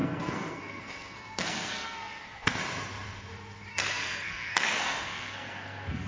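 Badminton rackets hitting a shuttlecock in a rally: about five sharp hits roughly a second apart, each echoing in a large hall.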